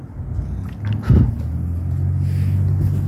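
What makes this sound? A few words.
cat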